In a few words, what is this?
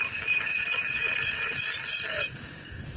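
arc welder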